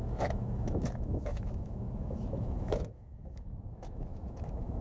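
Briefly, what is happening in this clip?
BMW E46 M3's S54 straight-six idling steadily, a low even rumble, with scattered handling clicks.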